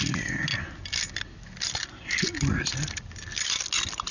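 A bunch of keys jangling and clinking in a hand in short, uneven bursts, loudest near the end.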